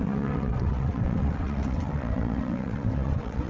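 Doves cooing softly over a continuous low rumble.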